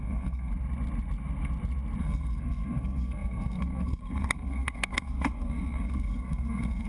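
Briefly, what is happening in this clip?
Steady wind rumble over a bike-mounted action camera's microphone while riding a road bike, with road and tyre noise underneath. A few sharp knocks stand out.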